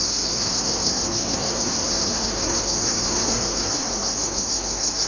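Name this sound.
insects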